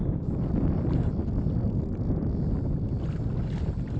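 Wind buffeting the microphone: a steady low rumble, with a few faint ticks.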